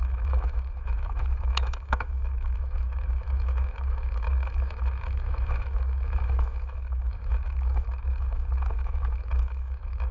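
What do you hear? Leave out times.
Riding noise from a mountain bike on a dirt trail, picked up by a GoPro action camera's microphone: a steady heavy low rumble of wind and tyres on dirt, with the bike rattling over the ground.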